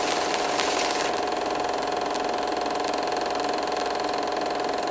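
A small motor running steadily, with a constant mid-pitched hum and no change in speed.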